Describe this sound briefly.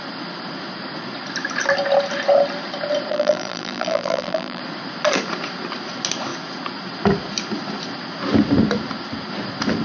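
Liquid poured from a bottle into a tall glass, with a few sharp clicks from handling the bottle and glass.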